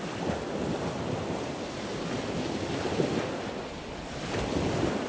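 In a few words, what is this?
ocean waves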